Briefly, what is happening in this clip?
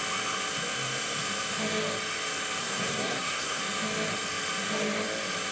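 Small Syil X3 CNC mill cutting a metal plate with a 6 mm end mill under flood coolant.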